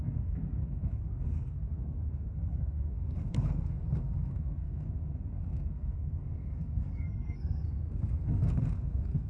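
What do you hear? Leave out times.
Jet airliner cabin noise on arrival: a steady low rumble of engines and airflow.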